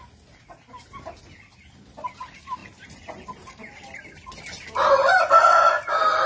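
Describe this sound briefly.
Rooster crowing.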